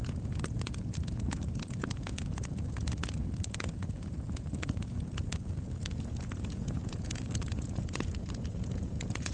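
Fireplace fire crackling: irregular sharp pops and snaps over a steady low rumble of flames.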